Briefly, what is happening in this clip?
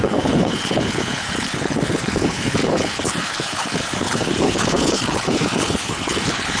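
Strong gusty wind buffeting the microphone: a loud, uneven rumble that swells and drops with the gusts.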